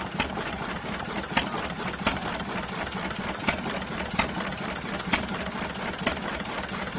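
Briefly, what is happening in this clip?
Bamford stationary engine running.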